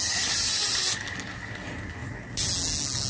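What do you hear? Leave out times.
A Daiwa 4000-size spinning reel being cranked by hand, its rotor and gears whirring with an even hiss. It runs smoothly.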